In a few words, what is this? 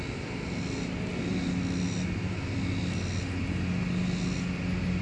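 engine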